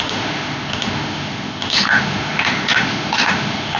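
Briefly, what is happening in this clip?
Irregular clicking of a computer mouse and keyboard: scattered single clicks and a few quick clusters of clicks.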